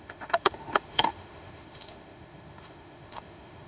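A handful of small clicks and taps from craft tools and card being handled and set down on a wooden table, bunched in the first second and a half, with one more a little after three seconds.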